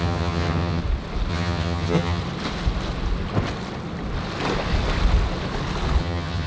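Suzuki outboard motor of a center-console boat running steadily through choppy inlet water, with splashing spray and surf and a few sharp splashes, under heavy wind noise on the microphone.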